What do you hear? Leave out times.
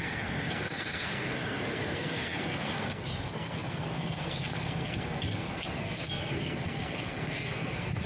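Outdoor ambience.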